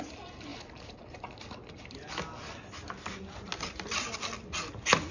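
A dog eating from a disposable takeout food box on a tile floor: a run of small clicks, licks and rustles as its muzzle works the box, getting busier in the second half, with a sharp knock about four and a half seconds in.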